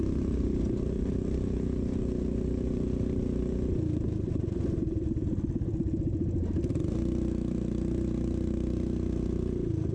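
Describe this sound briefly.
Coleman CT200U-EX mini bike's small single-cylinder engine running hard under way. Its pitch sags and climbs back several times as the throttle is eased and reopened.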